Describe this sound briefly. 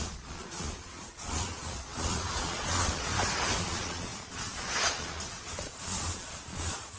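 Paint roller rolling paint onto a wall in repeated up-and-down strokes: a faint, soft rubbing hiss that swells and fades with each stroke.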